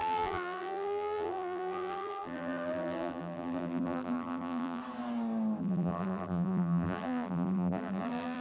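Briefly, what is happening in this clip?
Open sports-prototype race car engine revving hard and easing off again and again as it works through a cone slalom, its pitch climbing and dropping with each burst of throttle and gear change.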